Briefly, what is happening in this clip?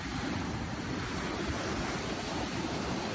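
Ocean waves breaking and washing over rocks.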